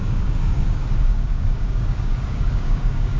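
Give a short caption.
Steady road and engine rumble inside a moving car's cabin.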